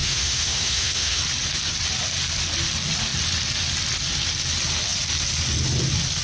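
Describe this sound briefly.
Pork and vegetables sizzling in a hot wok, stirred with a metal spatula that scrapes and clicks against the pan now and then over a steady sizzle.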